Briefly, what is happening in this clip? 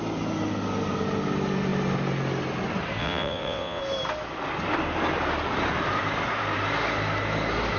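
Heavy-haulage truck's diesel engine running as it hauls a loaded low loader over the crossing.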